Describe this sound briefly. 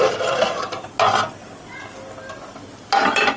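Metal spoon stirring and scraping in a cooking pot of finished jackfruit curry.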